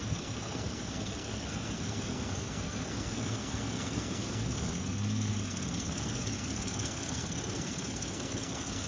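Vintage Massey Ferguson and Ford tractor engines running as the tractors drive past one after another. The low engine note swells about five seconds in as one passes close.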